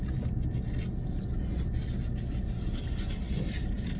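Steady low rumble of an idling car heard inside its cabin, with faint rustles and ticks from a foil sandwich wrapper being handled while eating.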